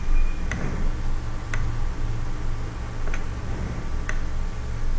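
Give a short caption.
Computer mouse buttons and a keyboard key clicking.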